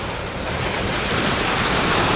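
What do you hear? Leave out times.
Sea surf washing onto the beach.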